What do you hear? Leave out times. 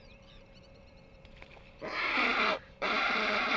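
Greater flamingos calling.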